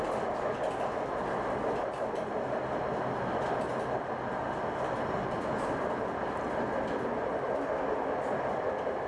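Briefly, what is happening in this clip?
Tatra T3 tram running along the track, heard from inside the passenger saloon: a steady loud rumble of wheels on rails and the rattling car body.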